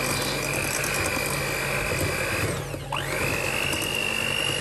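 Electric mixer whisking mashed potatoes: a steady motor whine that drops sharply in pitch about two and a half seconds in, then climbs back up to speed.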